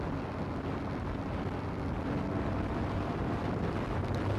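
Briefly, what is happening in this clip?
Motorcycle riding at a steady speed: a constant engine drone under a heavy rush of wind on the microphone.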